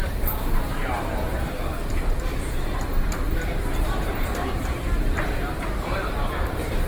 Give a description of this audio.
soundwalk in the Zhongxiao Fuxing Station, Sony PCM D50 + Soundman OKM II